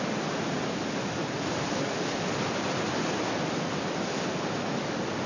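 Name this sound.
ocean waves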